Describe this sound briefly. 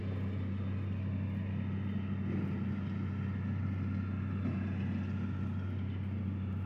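Tractor engine running at a steady speed: a low, even drone.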